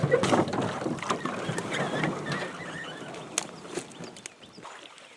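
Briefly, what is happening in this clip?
Canoe hull scraping and knocking over the piled sticks of a beaver dam as it is hauled across, with branches cracking underfoot.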